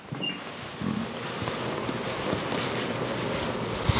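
A steady rushing, wind-like noise that swells in during the first second and then holds level.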